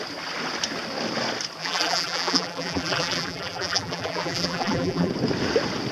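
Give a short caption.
Wind buffeting the microphone over the rush and slap of water against a small boat's hull as it moves through light chop.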